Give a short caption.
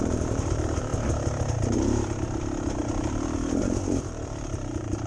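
Beta Xtrainer two-stroke dirt bike engine running under changing throttle on the trail, with repeated short rises in revs.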